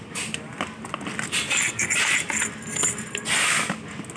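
Small cardboard boxes being handled on a shop shelf: scattered clicks and short scraping rustles, strongest in the middle and again near the end.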